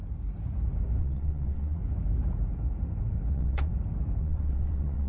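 Low, steady road and engine rumble heard inside the cabin of a moving Toyota 4Runner, with two short sharp clicks in the last couple of seconds.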